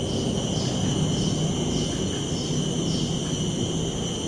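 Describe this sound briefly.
Insects chirring: a steady shrill chorus at two high pitches.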